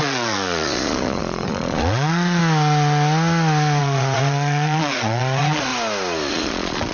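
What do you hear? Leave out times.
Stihl two-stroke chainsaw cutting mango tree limbs, revved to full throttle in four bursts with the engine note sagging and wavering under load, dropping off briefly between cuts.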